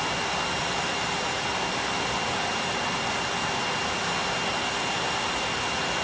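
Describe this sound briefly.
Numatic Henry canister vacuum cleaner running steadily with no hose fitted: an even rush of air with a steady high whine and a lower hum over it.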